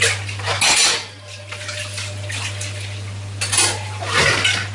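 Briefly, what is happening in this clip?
Dishes being washed by hand in a stainless steel sink: a steel bowl and utensils clattering and knocking against the sink again and again, with tap water running. A steady low hum sits underneath.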